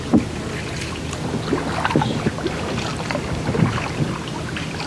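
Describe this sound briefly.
Kayak paddle strokes close to the microphone, with irregular splashes and drips of river water.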